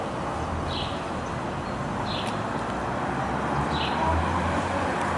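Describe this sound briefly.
Outdoor ambience.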